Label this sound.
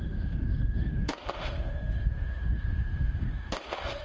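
pistol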